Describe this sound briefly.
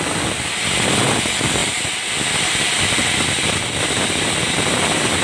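Sawmill band saw running and ripping a balsa log lengthwise into slabs, a loud, steady mechanical noise.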